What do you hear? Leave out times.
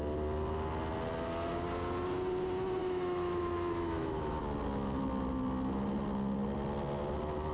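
Open-wheel formula race car's engine heard from the cockpit, revving up and down as the car accelerates and slows between cones, with sharp drops in pitch several times.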